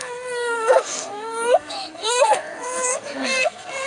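A small child crying: a string of high-pitched, sobbing wails, several in a row, some rising in pitch at the end.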